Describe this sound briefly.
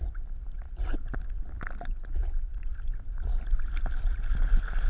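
Water splashing and sloshing around a swimming dog's body, heard through a camera housing on its back, over a steady muffled rumble of wind and movement on the housing.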